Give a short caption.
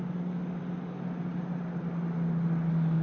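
A steady low mechanical hum with a faint hiss behind it, its pitch sinking very slightly.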